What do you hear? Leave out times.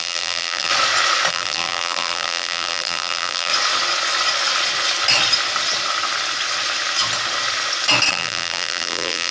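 Tomato paste sizzling as it fries in oil with a splash of water in a stainless steel pot, the sizzle slowly dying down. A metal spoon stirs and scrapes through it.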